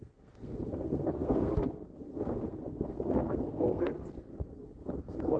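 Wind buffeting a phone microphone in a snowstorm, rising and falling in gusts, with rustling and crunching as someone trudges through deep snow.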